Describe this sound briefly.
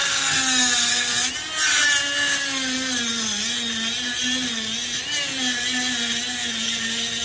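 Dremel rotary tool with a cut-off wheel running at high speed, cutting into a golf cart's plastic forward/reverse selector. Its whine dips and wavers in pitch as the disc is pressed into the cut.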